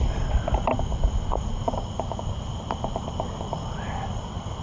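Steady chorus of night insects holding several high pitches, with scattered short clicks and knocks over it, the loudest about a second in.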